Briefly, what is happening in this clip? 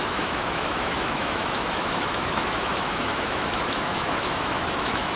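Steady rain with scattered sharp drip ticks, an even unbroken hiss that holds the same level throughout.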